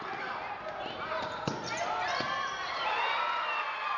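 Basketball game sounds on a hardwood gym court: sneakers squeaking and two sharp ball bounces a little under a second apart, about halfway through, with voices around them.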